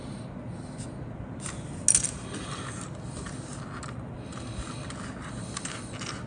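Small hard plastic model-kit parts clicking, tapping and scraping against each other and the cutting mat as they are handled and set down, with one sharper click a little over one and a half seconds in.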